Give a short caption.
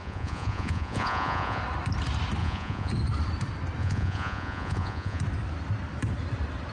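Basketballs bouncing on a hardwood gym floor: irregular dull thuds at varying distances, echoing in the large hall.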